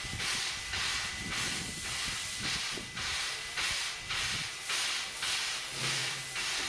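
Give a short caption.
NSW C36-class steam locomotive 3642 working a train away, its exhaust making a steady rhythm of chuffs with a hiss of steam.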